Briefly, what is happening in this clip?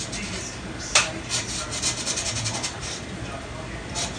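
Japanese brush pen stroking on paper in runs of quick, short scratchy dabs, faint.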